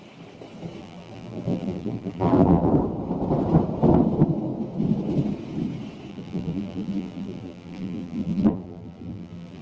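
Thunder: a low rumble builds, breaks into a loud rolling peal about two seconds in that rumbles on for several seconds, then a sharp crack near the end before it dies away.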